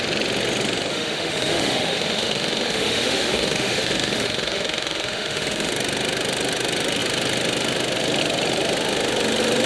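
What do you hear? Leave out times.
Go-kart engines running hard on track, heard from on board one kart.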